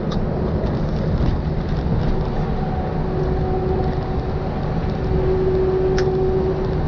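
MAN heavy truck cruising on the motorway, heard from inside the cab: steady engine and tyre-on-road rumble. A faint steady whining tone grows a little stronger about halfway through.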